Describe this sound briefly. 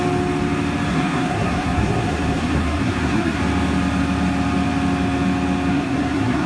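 ACE/TLD 55-ton aircraft ground air-conditioning unit running: its Deutz diesel engine drives a Frick screw compressor at a steady speed, with a constant whine over the engine's hum.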